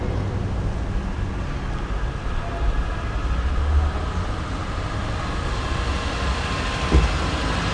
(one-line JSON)
{"title": "leipzig, nachbarschaftsschule in der gemeindeamtsstraße.", "date": "2011-08-31 17:40:00", "description": "vor der nachbarschaftsschule in der gemeindeamtsstraße. startende autos, passanten, schwatzende lehrerinnen.", "latitude": "51.34", "longitude": "12.33", "altitude": "112", "timezone": "Europe/Berlin"}